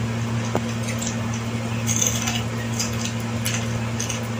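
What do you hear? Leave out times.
Small irregular clicks, crackles and wet squishes of a cooked quail being torn apart by hand and chewed, over a steady low hum.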